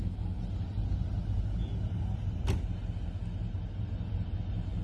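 Steady low engine and road rumble of a car in motion, heard from inside the cabin, with two sharp clicks, one right at the start and another about two and a half seconds later.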